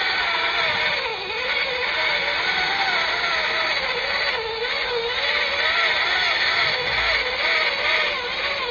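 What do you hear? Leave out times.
Electric motor and gearbox of an MN99S 1/12 RC Land Rover Defender crawler whining, pitch wavering up and down as the throttle is worked while the truck is stuck in a muddy rut.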